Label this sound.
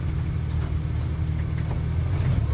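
car engine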